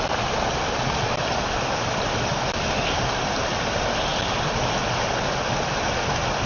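Rocky woodland stream rushing over rocks, a steady, unbroken rush of white water.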